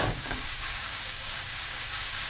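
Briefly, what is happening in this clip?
Noodles and cabbage sizzling in a hot nonstick frying pan while a wooden spatula stirs and scrapes them, with a steady frying hiss and scattered sharp knocks of the spatula against the pan.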